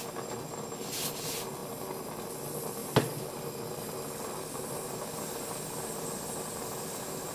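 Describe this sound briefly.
Gas hob burner hissing steadily under a pan of warming sake.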